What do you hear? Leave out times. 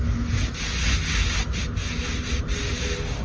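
Coarse fibre rope sliding through hands as a bucket is lowered into a well.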